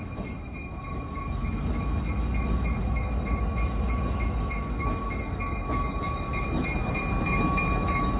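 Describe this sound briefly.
New York & Atlantic Railway diesel freight locomotive pulling into and past the station.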